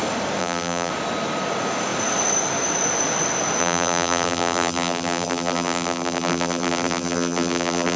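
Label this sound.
freight train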